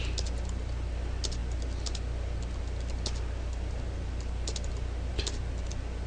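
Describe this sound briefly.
Typing on a computer keyboard: irregular keystroke clicks over a steady low hum.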